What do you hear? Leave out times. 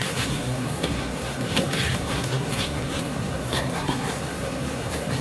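Thick gravy simmering in a cast-iron skillet with a steady crackling bubble, and a metal fork scraping the pan a few times as beef patties are turned over in it.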